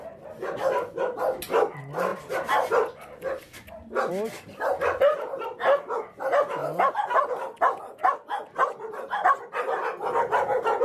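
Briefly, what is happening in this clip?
Many shelter dogs barking at once, their barks overlapping without a break.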